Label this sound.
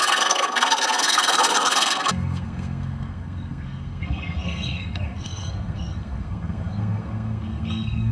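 file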